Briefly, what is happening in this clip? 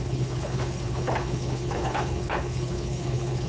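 A couple of sharp knocks.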